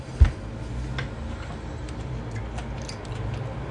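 A low thud about half a second in, then a man chewing a mouthful of gnocchi with his mouth closed: faint scattered clicks over a steady low hum.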